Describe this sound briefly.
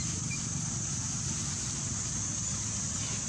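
Steady outdoor ambience: a constant low rumble under an even high-pitched hiss.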